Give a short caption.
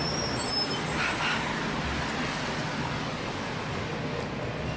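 City street traffic noise.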